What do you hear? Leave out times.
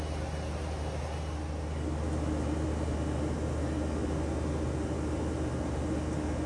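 Boeing 737-400 cabin drone.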